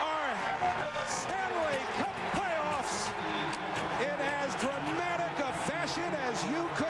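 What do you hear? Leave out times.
Hockey arena crowd cheering and yelling after a shootout goal.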